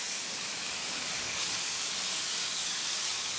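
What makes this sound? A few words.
steam locomotive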